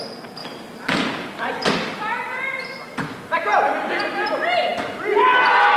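A volleyball is struck twice, two sharp slaps about a second apart that echo around a gymnasium. They are followed by players' shouted calls, which swell into louder shouting and cheering near the end.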